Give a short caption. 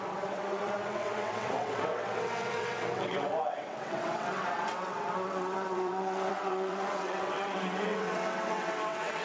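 Several junior sedan race cars' engines running hard on a dirt oval, the pitch of the engines rising and falling as the cars lap.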